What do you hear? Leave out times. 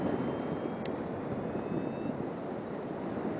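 Airflow rushing over the camera microphone of a paraglider in flight: a steady, heavy wind noise.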